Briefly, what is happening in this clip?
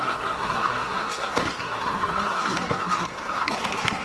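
Small electric pump on a bottled-water jug whirring as it pumps water into a glass.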